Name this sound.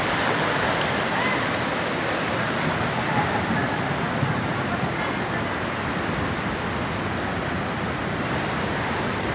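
sea surge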